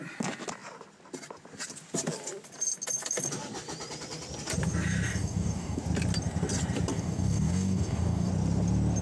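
Clicks and rattles of handling, then about four and a half seconds in deep bass from a car's pair of 10-inch Type R subwoofers in a D-slot ported box starts up: heavy low notes with nothing heard above them, going on steadily with the beat.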